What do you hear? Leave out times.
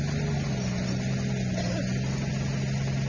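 Fishing boat's engine running steadily.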